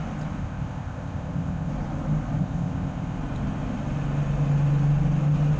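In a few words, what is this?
hum and eating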